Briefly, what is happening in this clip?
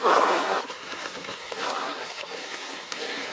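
A mountain biker going up a steep, loose rocky trail: uneven crunching steps and tyre noise on gravel and rock, with scattered clicks and knocks from the bike and hard breathing.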